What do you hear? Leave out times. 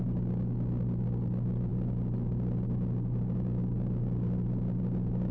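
Loud, steady low hum of the aquarium's pump equipment, picked up underwater through a waterproof camera's microphone.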